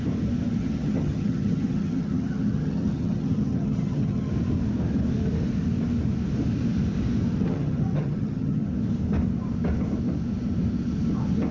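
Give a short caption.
Tatra T3 tram running along the line, heard from inside the car: a steady low rumble of wheels on rail and running gear, with a few light knocks scattered through it.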